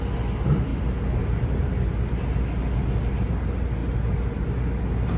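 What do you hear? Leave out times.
Running noise of a Toei 6500-series subway train, heard from inside the car as it slows into an underground station: a steady low rumble of wheels and motors.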